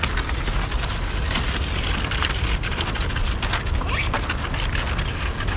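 Waterfall: a steady rush of falling, splashing water with a deep rumble underneath and a rough crackle on top.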